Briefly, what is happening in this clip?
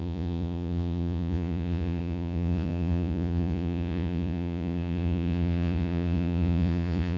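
Steady low road and engine rumble heard from inside a slowly moving car.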